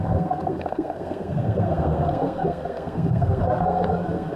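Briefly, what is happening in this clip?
Muffled underwater gurgling and bubbling of air, swelling and easing in repeated surges, as heard by an action camera submerged in the sea.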